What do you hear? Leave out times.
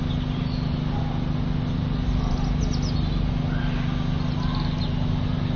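A steady mechanical hum from a small motor running at constant speed, unchanging throughout.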